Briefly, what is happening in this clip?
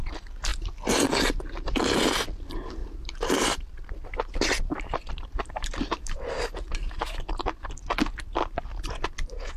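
Close-miked eating sounds: steady crunching, biting and chewing of sauce-glazed fried rolls.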